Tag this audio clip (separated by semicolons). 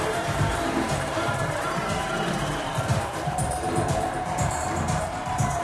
Ambience; Ambient; Atmo; Club; Dance; effect; FX; Peoples; Reverb